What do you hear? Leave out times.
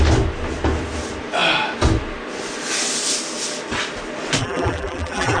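Knocks and thuds of a slatted plastic wall panel being pushed and bumped into place against a truck box's wall and ceiling.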